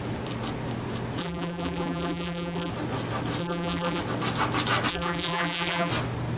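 A pencil scribbling quickly back and forth on paper laid over a wooden table, about four scratchy strokes a second. The strokes grow louder and stop abruptly near the end.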